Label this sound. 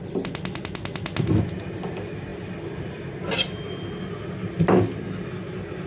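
gas stove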